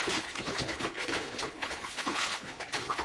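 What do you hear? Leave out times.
Great Dane puppies making low, short play vocalizations, with the rustle and scratch of paws on newspaper.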